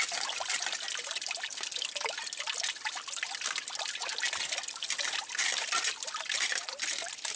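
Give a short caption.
Water trickling and splashing steadily, a dense, irregular patter of small splashes.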